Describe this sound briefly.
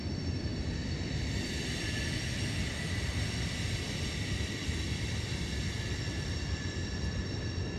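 Freight train rolling by with a steady low rumble.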